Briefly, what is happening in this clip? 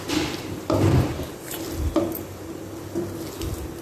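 Soft chapati dough being kneaded by hand in a nonstick pan: a few dull thumps and scrapes as the dough is pressed and turned against the pan.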